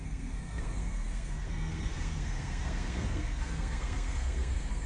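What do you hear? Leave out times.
Steady low rumble of a car driving, road and engine noise with no sudden events.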